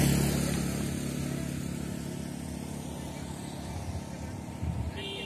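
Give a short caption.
A motor vehicle drives past.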